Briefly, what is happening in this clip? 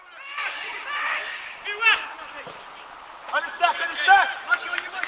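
Indistinct men's voices talking and calling out across a football pitch.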